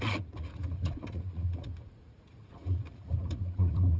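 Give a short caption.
Waves slapping against the fibreglass hull of a drifting Key West fishing boat.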